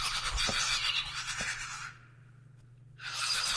Siseo Hiss
Intended snake his alien like